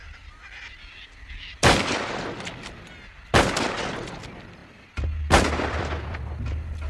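Three high-powered rifle shots, each about two seconds apart, each followed by a long echoing tail, fired to scare cockatoos off the crops. Near the end a flock of cockatoos starts squawking.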